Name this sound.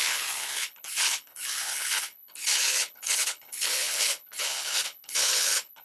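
cordless drill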